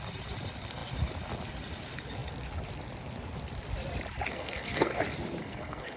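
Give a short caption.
Low rumbling wind noise on the microphone.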